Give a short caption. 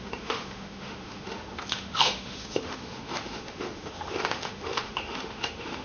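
Close-miked eating of crispy battered fried chicken: loud, dense crunching and chewing.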